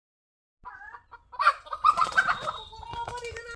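Chickens clucking, with a person's voice among them, starting about half a second in and stopping just before the end.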